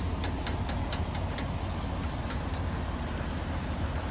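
Semi truck's diesel engine idling with a steady low hum, with a quick run of sharp light clicks about half a second to one and a half seconds in.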